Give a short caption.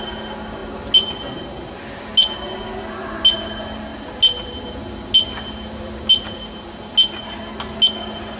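Haas CNC control keypad beeping: short, identical high beeps, one for each press of Cycle Start as the graphics simulation is stepped through one block at a time in single-block mode.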